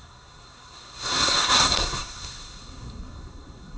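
Golf iron swung at a ball: a rising swish of the downswing, then one sharp crack as the clubface strikes the ball about two seconds in, fading away after. The crack is a clean strike.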